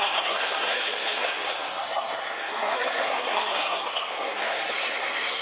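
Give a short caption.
Indoor futsal game in a sports hall: the ball being kicked and bouncing on the hard floor, with players and onlookers calling out throughout.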